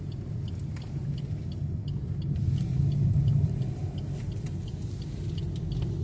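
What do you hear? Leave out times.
Car driving on a winding road, heard from inside the cabin: steady low engine and road rumble.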